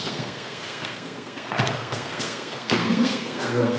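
A few scattered thuds and knocks of feet landing and stepping on a chipboard floor in an echoing hall as several people swing their legs up in kicks, with faint voices near the end.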